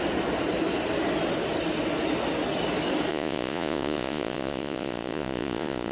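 New York City subway train running through the station at speed without stopping: a steady rumble of wheels on rail that eases a little near the end as the last cars clear.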